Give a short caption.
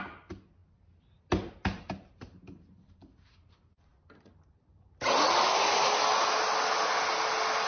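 A few knocks of handling.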